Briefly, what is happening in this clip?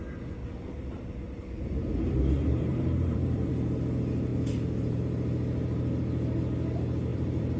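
Train engine running up to power as the train pulls away.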